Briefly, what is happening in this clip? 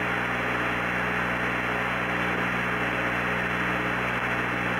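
Steady hiss and low hum of the Apollo 16 communications audio in a pause between transmissions, with no voices.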